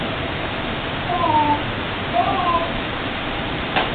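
Siamese kitten meowing twice, two short meows about a second apart, each sliding down in pitch.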